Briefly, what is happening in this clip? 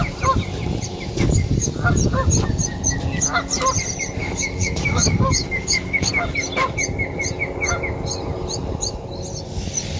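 Geese honking over and over in short, quick calls.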